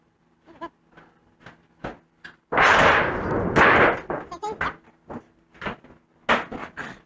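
A large sheet of thin sheet metal flexing and rumbling as it is handled, loudest for about a second and a half near the middle, with scattered light knocks and taps before and after.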